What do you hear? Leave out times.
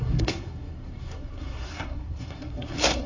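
A few sharp knocks and clicks of kitchenware being handled.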